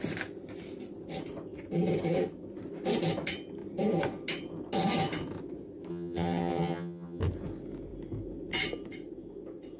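A ceramic cake plate being handled on a kitchen counter: about six short, soft clinks and rubs spread over the ten seconds, the sharpest near the end, over a low steady room hum.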